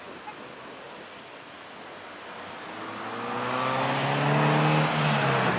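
Snowbirds CT-114 Tutor jet flying past: a rush of jet noise swells up from about halfway through, and its engine tone drops in pitch as it goes by near the end.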